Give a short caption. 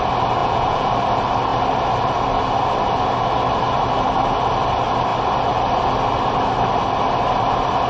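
Steady rushing noise with a low hum underneath, unchanging throughout: the background noise of a computer microphone left open during a screen recording.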